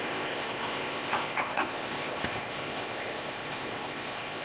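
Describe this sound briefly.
Heavy rain falling steadily on trees and a tiled terrace, an even hiss.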